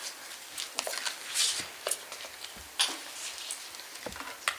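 Scattered small knocks and clicks of a person moving about and handling things on a hard floor, with a brief hiss-like rustle about one and a half seconds in.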